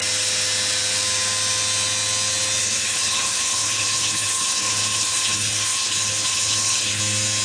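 Small air-powered polisher with a soft yellow foam pad running steadily on car paint, a constant hiss of air with a steady hum. It is buffing polish into a freshly wet-sanded paint-chip repair, the final polishing step.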